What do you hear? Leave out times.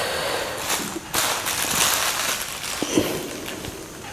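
Sharp plastic clicks as a snap-on front lens cap is pressed onto a camera lens and the lens is handled.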